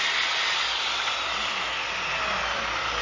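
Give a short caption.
Handheld circular saw cutting through sheet metal: a continuous, harsh, high cutting noise.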